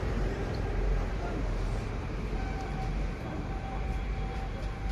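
Roadside traffic noise: a steady low rumble of passing vehicles, with background voices murmuring. A thin steady tone sounds for about two seconds midway.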